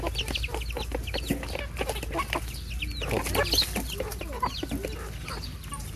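Chickens clucking, with many short high chirps throughout.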